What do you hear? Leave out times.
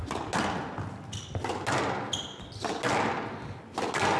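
Squash rally on a glass show court: the ball cracks off the rackets and the walls at a fast, irregular pace, each hit echoing in the hall.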